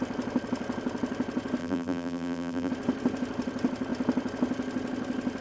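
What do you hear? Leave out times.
Domestic sewing machine running at a steady speed, doing free-motion zigzag stitching.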